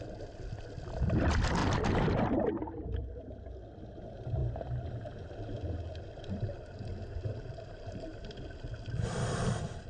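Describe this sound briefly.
Scuba diver breathing through a regulator underwater.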